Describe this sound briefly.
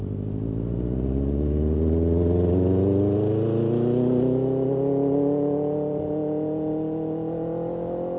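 BMW S1000RR's inline-four engine and exhaust heard from the rider's seat. It runs at steady revs.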